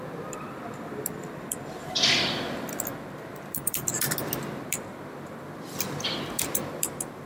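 Computer keyboard keystrokes: two short runs of clicks, around four seconds in and again between six and seven seconds, as short shell commands are typed. A brief soft hiss comes about two seconds in.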